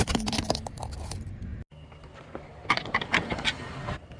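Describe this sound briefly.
A car tyre rolling slowly over objects and crushing them, with a low vehicle rumble. There are about four short bursts of crinkling and cracking as things give way under the tyre, the first likely a foil balloon crumpling.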